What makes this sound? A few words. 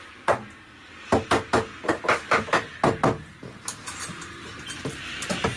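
hammer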